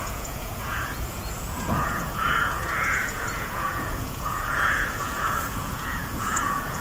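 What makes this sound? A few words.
bird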